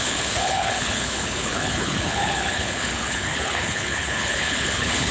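Steady rushing rumble of a heavy storm at sea, wind and waves, with faint short tones near the start.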